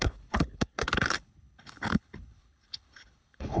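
Handling noise from a dropped iPhone being picked up: a quick run of knocks and scrapes against the phone's microphone in the first second or so, then near silence for about two seconds.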